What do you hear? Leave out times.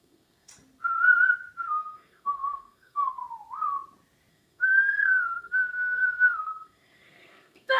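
A child whistling a tune in short phrases, the pitch gliding up and down between notes.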